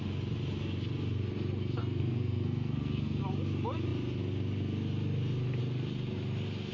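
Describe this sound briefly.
Steady street traffic with motorcycle and car engines running by, a continuous low rumble that swells and fades, with voices in the background.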